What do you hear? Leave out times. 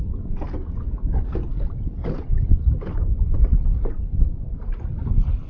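Wind buffeting the microphone in a steady low rumble, with small waves slapping irregularly against the boat's hull.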